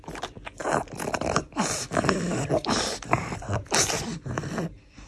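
A pug chewing a treat: a run of irregular crunches and mouth clicks.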